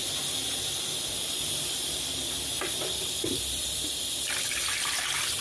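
Water poured over dry couscous grains in a glazed clay dish while a hand stirs and rubs the wet grains, to wash the couscous. There are a couple of light knocks midway, and louder pouring and splashing near the end.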